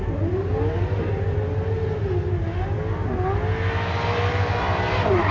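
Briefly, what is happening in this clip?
Drift car's engine being revved up and down hard through a slide, its pitch swooping again and again and getting louder as the car comes closer.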